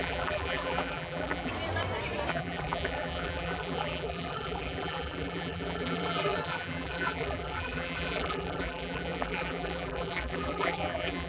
Main Street, Vancouver, BC, Canada - Main Street Car Free Festival